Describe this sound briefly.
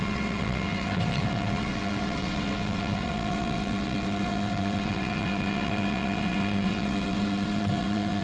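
A vehicle running with a steady hum.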